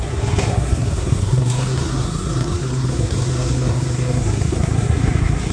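Low, steady engine drone that grows louder about a second in: the diesel-electric locomotive of an approaching express train, mixed with a motor scooter passing close by.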